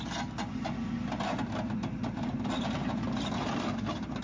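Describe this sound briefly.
Hidromek backhoe loader at work: its diesel engine runs steadily, with frequent scrapes and knocks throughout as it moves fill.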